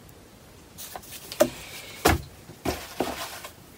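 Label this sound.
packaging rustle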